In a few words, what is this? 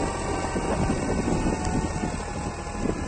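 tractor engine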